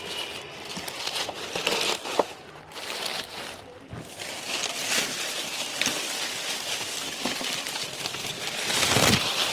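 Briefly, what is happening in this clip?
Dry leaves crackling and crunching as they are crumpled and handled, a continuous stream of crisp rustles.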